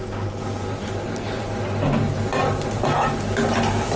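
Chopped shallots sweating in olive oil in a frying pan, sizzling, while a metal spoon stirs and scrapes them around the pan, with the scraping starting about two seconds in. The shallots are being sweated to draw out their flavour without browning.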